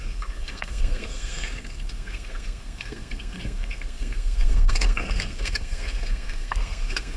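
Wind rumbling on the microphone, with scattered clicks and knocks from a caught cod and its jig being handled in an aluminium boat. The loudest knock comes about four and a half seconds in.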